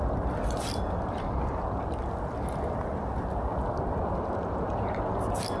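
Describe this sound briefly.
Wind rushing and buffeting against an open-air microphone, a steady low rush that swells and dips, with two faint clicks.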